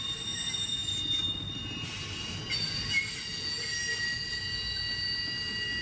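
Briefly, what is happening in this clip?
Double-stack intermodal freight cars' wheels squealing against the rail as the train rounds a tight 45-degree curve: several steady high-pitched squeals that shift and overlap, over the low rumble of wheels on track.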